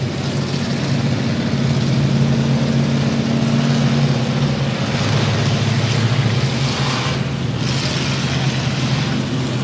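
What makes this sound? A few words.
race car engine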